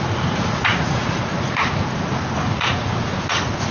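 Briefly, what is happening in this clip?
Plastic tabs and sliders of a Dog Brick treat puzzle toy clicking and clacking as a puppy noses and paws at them.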